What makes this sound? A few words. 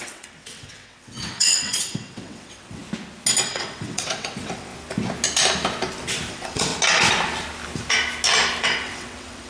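impact wrench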